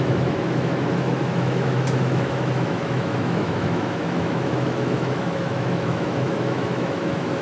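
Steady engine and road noise inside a moving bus's cabin at highway speed, with a thin steady hum running through it.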